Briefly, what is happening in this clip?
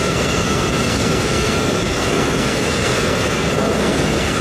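Freight train of tank wagons rolling past: a steady rumble of wheels on rails, with steady high ringing tones held over it.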